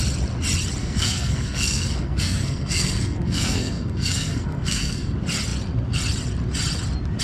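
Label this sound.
fishing reel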